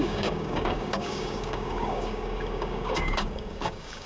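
A vehicle running steadily, with several sharp clicks or knocks over it; the running sound drops away at the very end.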